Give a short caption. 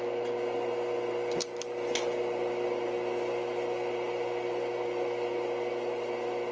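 A sewing machine stitching through folded suede leather, running with a steady hum and a rapid clatter from the needle.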